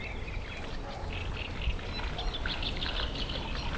Tuczno near Poznan, Steszewskie Lake
standing at the shore, very close to water, picking up lake and forest ambience